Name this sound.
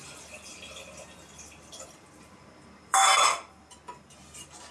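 spoon stirring pot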